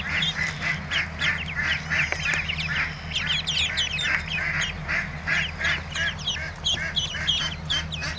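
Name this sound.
duckling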